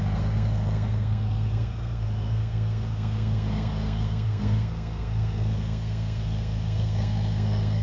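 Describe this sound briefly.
Heavy diesel machinery running steadily.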